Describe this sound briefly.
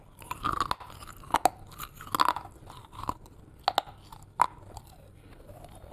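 Biting and chewing of broken clay shards.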